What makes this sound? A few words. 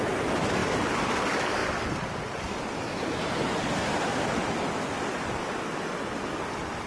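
sea surf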